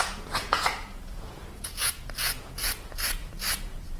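A metal rib scraping over the surface of a leather-hard clay pinch pot in short, repeated strokes, dragging off the finger marks. The strokes come in a quicker run of about three a second over the last two seconds.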